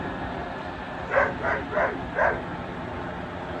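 Five-week-old pit bull puppy giving four short cries in quick succession, about one and a half seconds in.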